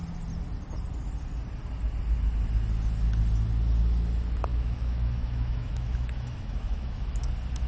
In this place were created community kitchen gardens.
Lisboa, Portugal, 3 December